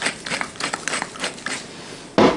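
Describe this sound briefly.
Metal spoon stirring a sauce in a glass mixing bowl, clinking against the glass in quick, even strokes.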